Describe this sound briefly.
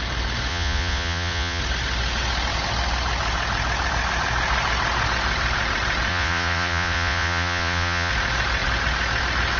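Diesel passenger train moving slowly past at close range.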